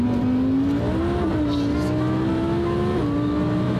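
Twin-turbo Audi R8's engine pulling under acceleration, heard from inside the cabin. Its pitch climbs steadily and drops suddenly twice, about one and a half seconds in and about three seconds in.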